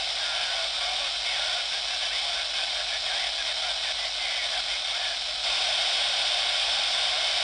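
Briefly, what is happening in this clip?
Amateur radio receiver hissing on a weak ISS voice downlink, with faint, unintelligible voices barely showing through the static.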